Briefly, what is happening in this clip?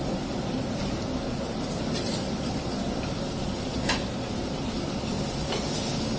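Food frying with a steady sizzle in pans on a gas stove, with a few sharp clinks of a metal spoon against a kadai as vegetables are stirred.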